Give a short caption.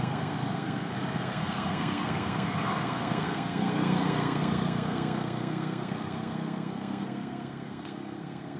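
Motor vehicles passing by.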